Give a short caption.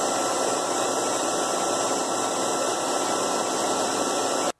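A TOS WH 10 CNC horizontal boring mill's spindle running, a loud, steady, hiss-like machine noise.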